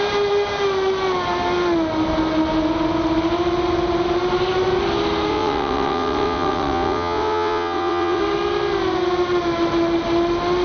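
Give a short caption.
Walkera F210 racing quadcopter's brushless motors and propellers whining, recorded on board. The pitch rises and dips with throttle and splits into two close tones now and then during manoeuvres.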